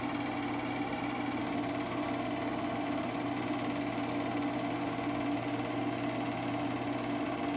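An 8mm film projector running steadily. Its motor, fan and film transport make a constant mechanical hum.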